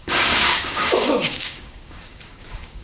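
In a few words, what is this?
tent canvas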